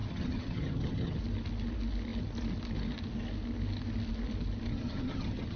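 Steady low rumble of wind on the microphone and tyres rolling on asphalt from a road bike being ridden, with a faint steady hum underneath.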